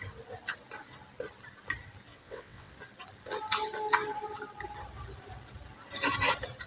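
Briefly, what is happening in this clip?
Chopsticks and tableware clicking against a plate in scattered sharp ticks.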